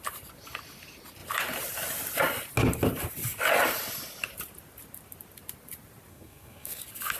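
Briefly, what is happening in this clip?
Hawk feathers being handled and fitted by hand: irregular short, crisp rustling and tearing sounds, in several separate bursts with quiet gaps between.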